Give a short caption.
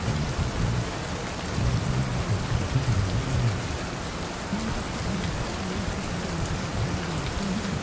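Steady rain pattering on a window, under a low muffled rumble.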